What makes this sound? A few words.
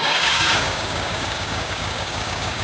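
car engine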